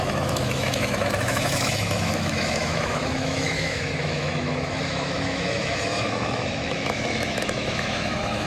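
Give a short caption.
Several derby car engines running and revving together, loud and steady.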